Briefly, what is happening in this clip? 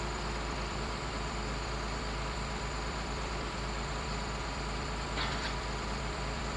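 Heavy diesel engine idling steadily.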